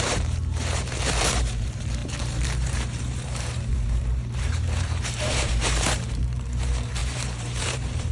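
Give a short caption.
White tissue paper crinkling and tearing in irregular rustling bursts as a small dog chews and noses through it, with a few sharper rips along the way.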